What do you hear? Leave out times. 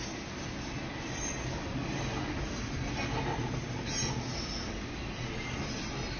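Norfolk Southern double-stack intermodal container train passing at a crossing: the wheels and well cars make a steady noise on the rails, heaviest at the low end.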